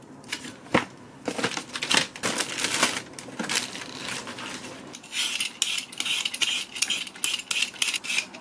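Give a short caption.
Kitchen knife chopping peeled potatoes on a wooden cutting board.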